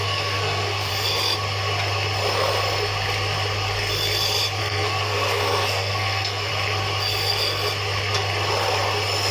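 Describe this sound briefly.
Wood lathe running with a steady motor hum while a turning tool cuts the spinning wooden spindle, a continuous rasping scrape.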